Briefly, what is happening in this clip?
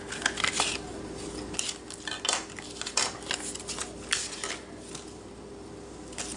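Hard plastic pieces of a Seidio Surface phone case and its holster clicking and tapping as they are handled and set down on a countertop, in a string of short, irregular clicks.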